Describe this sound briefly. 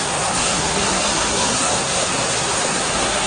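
Tractor-driven threshing machine running steadily under load as sheaves are fed in: the diesel engine and the thresher make one continuous mechanical din, with a faint high whine that drifts slightly in pitch.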